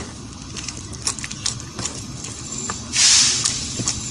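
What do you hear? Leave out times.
Metal spoon stirring flour and water into a thick batter in a ceramic bowl: frequent sharp clinks of the spoon against the bowl.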